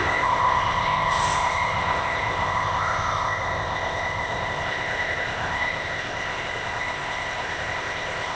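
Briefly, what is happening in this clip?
Grapple truck's hydraulic claw crushing and gathering a pile of bulk trash, with wood and debris cracking and snapping over the truck's running diesel engine and a steady high whine.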